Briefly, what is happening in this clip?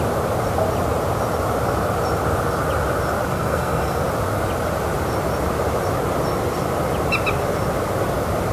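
A steady low rumble of outdoor ambience.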